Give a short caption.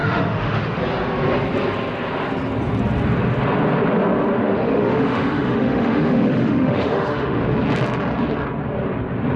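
Sukhoi Su-27's twin AL-31F turbofans running in afterburner during a display pass, a loud uneven roar.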